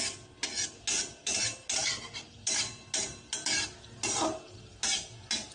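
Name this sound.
spatula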